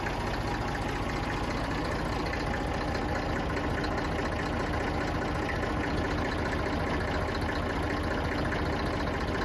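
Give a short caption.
A 1961 Fordson Dexta tractor's engine idling steadily.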